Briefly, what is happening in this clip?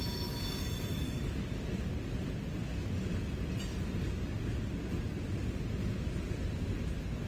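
CSX freight train's hopper cars rolling past with a steady low rumble of wheels on rail.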